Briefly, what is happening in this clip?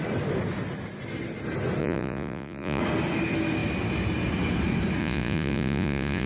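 Freight train wagons rolling past close by.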